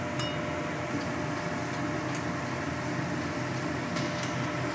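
Shredded potato deep-frying in oil in a steel kadai, a steady sizzle, with a couple of light clicks as the slotted spoon touches the pan.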